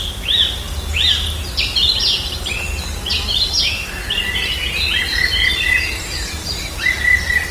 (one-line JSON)
{"title": "bei silkerode - im wald", "date": "2009-08-08 22:33:00", "description": "Produktion: Deutschlandradio Kultur/Norddeutscher Rundfunk 2009", "latitude": "51.57", "longitude": "10.38", "altitude": "239", "timezone": "Europe/Berlin"}